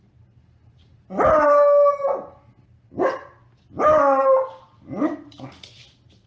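Beagle barking and baying at a toy: two long, loud bays with a sharp start about a second and a half and three and a half seconds in, and shorter barks between and after them.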